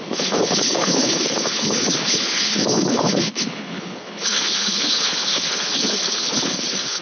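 Compressed-air blow gun hissing in long blasts, blowing out and drying cleaned carburetor parts. One blast cuts off just after the start, a second runs for about three seconds, and a third for nearly three more, with a rough clatter between them, loudest about three seconds in.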